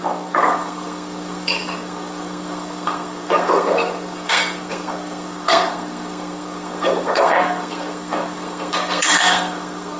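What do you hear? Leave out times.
Irregular metallic clinks and clanks of steel crane hardware, a beam trolley and chain hoist, being handled and fitted by hand on a gantry crane beam.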